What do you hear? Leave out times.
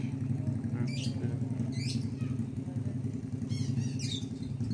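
Red-breasted parakeet (Javan betet) giving shrill squawks several times.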